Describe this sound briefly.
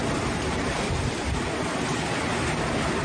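Heavy tropical-storm rain pouring down onto a swimming pool and yard: a steady hiss that swells and eases in gusts.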